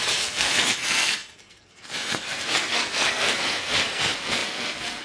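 Tissue paper rustling and crinkling as a coat is pulled out of its wrapping in a gift box. It comes in two stretches with a short lull about a second in.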